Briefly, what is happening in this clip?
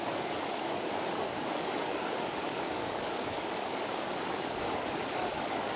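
Whitewater rapids rushing steadily, a dense, even wash of churning water noise.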